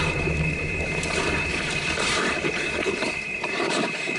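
Spotted hyenas feeding at a kill: low growls and short crunching, tearing sounds now and then, over a steady high-pitched insect trill.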